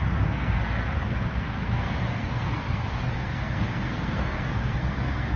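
Steady outdoor ambient noise: an even rush with a low rumble underneath.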